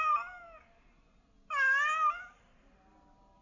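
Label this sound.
cat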